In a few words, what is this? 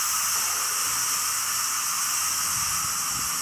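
air brake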